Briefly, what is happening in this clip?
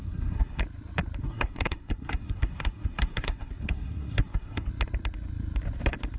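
Dirt bike engine running under way off-road, with frequent sharp knocks and rattles as the bike jolts over rough grass.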